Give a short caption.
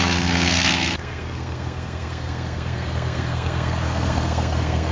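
Single-engine propeller aircraft flying overhead with a steady engine-and-propeller drone.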